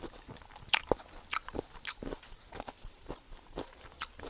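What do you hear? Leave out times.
Close-up eating sounds of two people chewing soft milk rice pudding (sangom kher).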